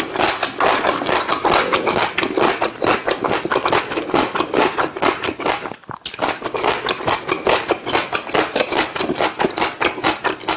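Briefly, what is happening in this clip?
Close-miked chewing of home-cooked Korean food: rapid, crisp crunching and mouth sounds.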